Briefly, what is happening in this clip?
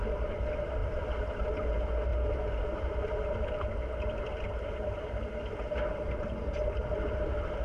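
Underwater ambience in a swimming pool, heard through a submerged camera: a steady muffled hum and rumble of water, with a few sharp clicks and knocks scattered through it.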